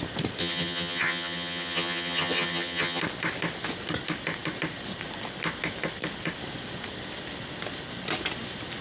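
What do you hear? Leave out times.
Irregular sharp knocks and clicks, at times in quick runs, over a steady high-pitched insect buzz of the forest.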